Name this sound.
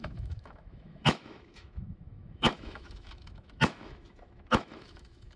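handgun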